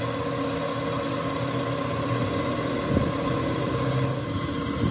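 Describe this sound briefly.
An engine or motor running steadily.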